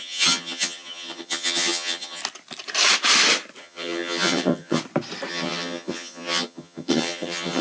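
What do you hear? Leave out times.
A cardboard box being opened and unpacked by hand: cardboard rubbing and scraping, packing material crinkling, and a few sharp knocks.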